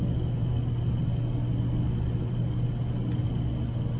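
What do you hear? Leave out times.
Steady low hum with a faint even hiss: room tone.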